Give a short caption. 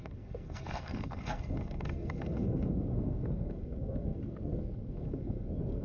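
Wind buffeting the camera's microphone in a low, uneven rumble that rises and falls in gusts.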